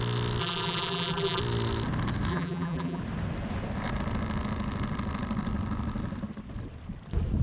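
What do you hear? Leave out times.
A boat motor running with a steady hum, over wind noise on the microphone.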